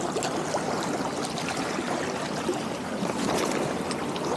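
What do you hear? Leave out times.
Sea water lapping and sloshing at the shore.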